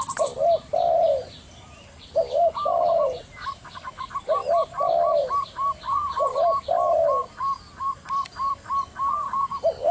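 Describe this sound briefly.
Zebra doves and spotted doves cooing together: a fast run of short, higher coos over slower, lower, drawn-out coos, coming in bouts with two brief lulls.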